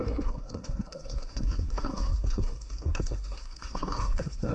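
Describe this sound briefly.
Water sloshing and gurgling around an underwater action camera, with many irregular clicks and knocks from the camera housing and gear over a low rumble.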